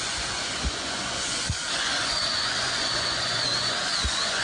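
Power drill running steadily with a thin high whine as it bores old silicone sealant out of a keel-bolt hole in a sailboat's hull, with three short low thumps along the way.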